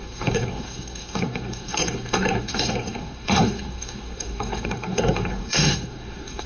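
A round steel ladle clinking and scraping against a non-stick wok while stirring vegetables. It makes a string of irregular light clicks, with one sharp knock near the end.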